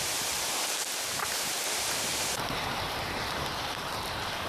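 Wood campfire of logs and dry twigs burning: a steady rushing hiss of flames with a few sharp pops from the burning wood.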